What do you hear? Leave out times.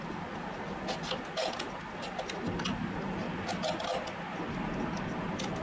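Narrow bench chisel pared by hand into a saw kerf in hardwood: irregular sharp clicks and crackles as the edge cuts and splits away wood fibres.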